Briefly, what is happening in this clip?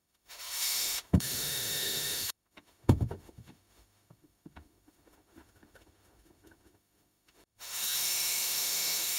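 Cordless drill/driver running in four bursts, driving screws to fix a plywood baffle inside a plastic bucket.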